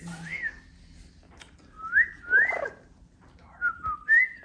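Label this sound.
parrot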